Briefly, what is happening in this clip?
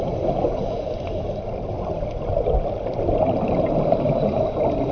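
Steady muffled underwater gurgling and rumble, with bubbles from the scuba divers' exhaled air.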